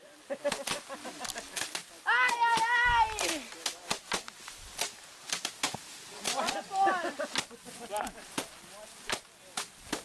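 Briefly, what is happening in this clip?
Rice being threshed by hand: several people beat sheaves of rice against a slatted wooden bench, giving many sharp, irregular thwacks that overlap. Voices call out now and then.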